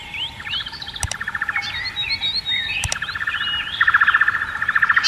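Birds chirping with quick swooping calls, joined by bouts of fast, evenly pulsed trilling that last a second or more. A few sharp clicks stand out, about a second in, nearly three seconds in and at the end.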